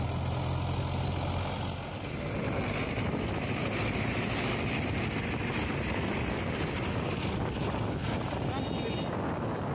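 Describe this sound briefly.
Diesel tractor engine and road noise heard from a vehicle moving along with the tractor.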